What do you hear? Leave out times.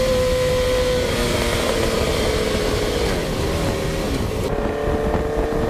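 Suzuki GSX-R sportbike engine heard from on board under acceleration.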